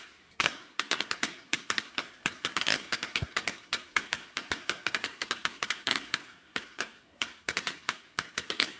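A string of firecrackers going off on the ground: sharp bangs in quick irregular clusters, several a second.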